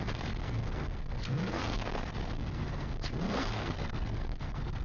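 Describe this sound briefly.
Dodge Ram W150 pickup's engine running at idle.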